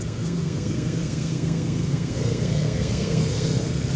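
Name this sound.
vehicle engine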